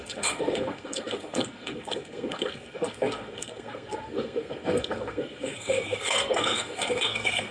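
Steel spoon clinking and scraping against a stainless steel bowl in short, scattered clicks, with one louder clink about two-thirds of the way through.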